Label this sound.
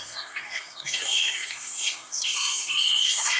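animal calls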